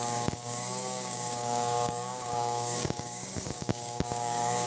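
Ogawa 26cc brush cutter engine running at full throttle, its pitch wavering slightly under load as the spinning 2.2 mm round nylon trimmer line cuts long, thick grass. A high swish swells about once a second with each sweep of the line through the grass.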